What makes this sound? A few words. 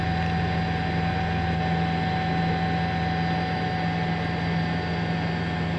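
hum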